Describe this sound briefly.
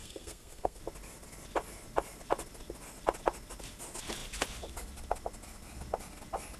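Chalk striking and scraping on a blackboard.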